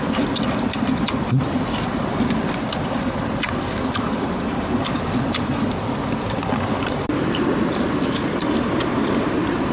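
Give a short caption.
A steady high trill of insects runs throughout, over scattered short crackles and snaps of leaves and twigs being handled and brushed through in the undergrowth.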